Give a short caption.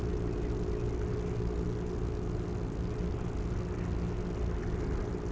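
Steady low mechanical hum with a constant engine-like drone and rumble, unchanging throughout.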